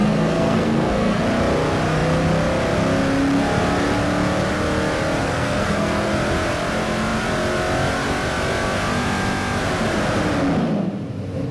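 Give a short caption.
Chrysler 408 stroker V8 (360 Magnum block, hydraulic roller cam, 750 Holley carburetor) running on an engine dynamometer.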